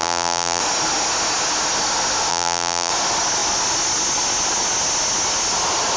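Jet aircraft engines running: a loud, steady rush with a thin high whine on top.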